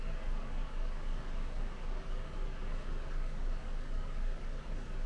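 Inside a city bus standing at a junction: a steady low rumble and hum from the stationary bus, with a faint wash of noise above it.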